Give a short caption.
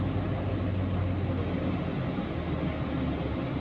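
Engine hum and road noise of a moving vehicle heard from inside its cabin: a steady low drone over a wide rushing noise.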